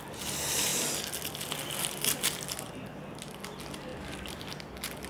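Small plastic-foil candy wrapper of Daddy Mummy paakku crinkling quietly as it is twisted open by hand, with scattered small ticks and rustles.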